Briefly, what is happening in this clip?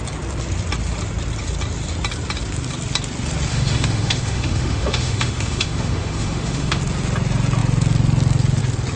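Metal spoons clicking and scraping against a dimpled metal cake pan as small round cakes are turned, over a steady sizzle of batter frying in the wells.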